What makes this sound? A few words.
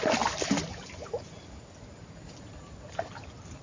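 water splashing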